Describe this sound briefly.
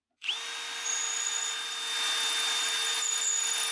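Cordless drill with a ceramic drill bit boring into a clay roof tile.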